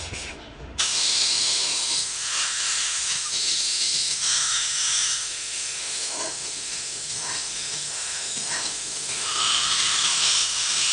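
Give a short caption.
Hand rubbing and scrubbing on the top deck of a bare diesel engine cylinder block, a rough, scraping noise.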